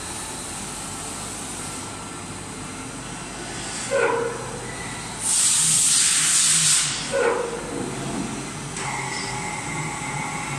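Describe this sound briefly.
Csepel MC 1250 CNC horizontal machining centre running.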